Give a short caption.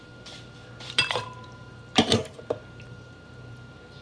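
Ladle clinking against a pot and bowls as broth is dished out: a series of short sharp clinks.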